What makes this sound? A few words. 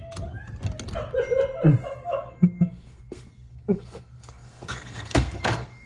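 doorknob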